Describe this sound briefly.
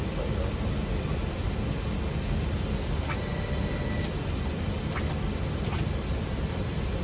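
Steady low rumble of airflow and engine noise on an Airbus A320 flight deck.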